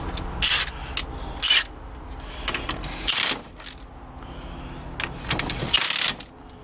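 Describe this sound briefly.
Metal clinks and taps of tools and a socket on a steel ATV hub, with a couple of sharp ticks that ring briefly.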